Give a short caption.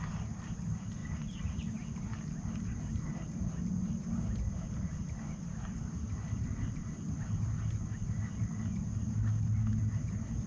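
Steady high-pitched insect chirring from the shore, faint, over a low rumble.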